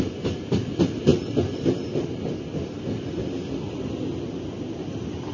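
Electric commuter train passing close by. Its steel wheels clatter over rail joints in a quick run of clicks, about three or four a second, for the first two seconds, then settle into a steady rumble.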